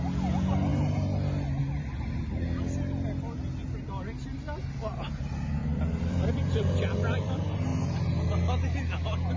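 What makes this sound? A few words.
car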